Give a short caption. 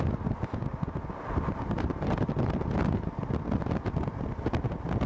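Freight train rolling past, its cars giving a steady noise heard through heavy wind buffeting on the microphone.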